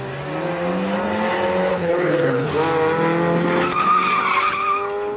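Mazda RX-7's rotary engine revving hard, its pitch climbing, dipping about halfway through and climbing again as the car is thrown around a cone course. Tyres squeal in a long wavering squeal as the car slides, from about three and a half seconds in until just before the end.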